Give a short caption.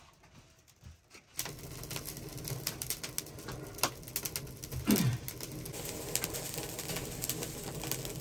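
Dry brushwood and thorny twigs crackling and snapping as they burn inside a large clay tandoor, many sharp pops over a low steady hum.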